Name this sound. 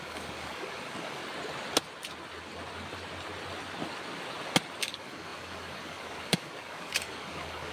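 machete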